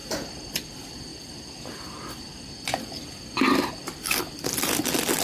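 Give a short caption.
Irregular rustling and crackling, like something dry being crumpled or torn.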